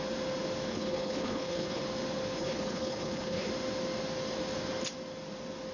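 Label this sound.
whirring hum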